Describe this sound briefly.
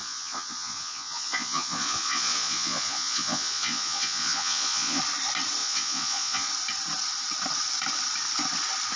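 Diced hotdogs and meat sizzling as they fry in oil in a large aluminium pot. A metal spatula stirs them, scraping and clicking against the pot, over a steady high hiss.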